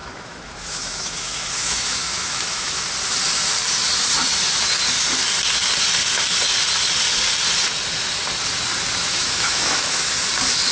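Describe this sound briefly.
Thin slices of hanwoo striploin beef sizzling in a hot frying pan.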